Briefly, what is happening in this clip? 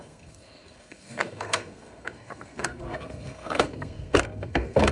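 Metal gate latch and sliding bolt on a wooden pen gate being worked by hand.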